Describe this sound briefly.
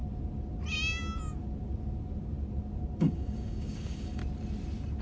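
Domestic cat meowing.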